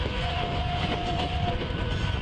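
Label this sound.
level crossing alarm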